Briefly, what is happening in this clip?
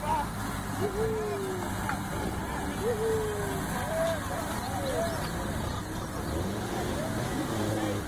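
An off-road 4x4's engine running steadily, with people's voices calling out in the background.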